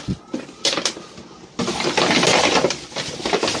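Empty plastic bottles tossed into a plastic PMD rubbish bag: a few light knocks in the first second, then, about two seconds in, a stretch of crinkling and rustling of plastic that dies away.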